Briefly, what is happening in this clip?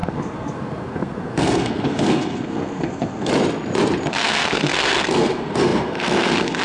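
Fireworks display.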